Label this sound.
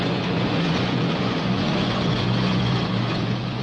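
truck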